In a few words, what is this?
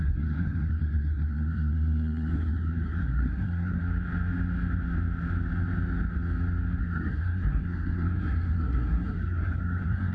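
snowmobile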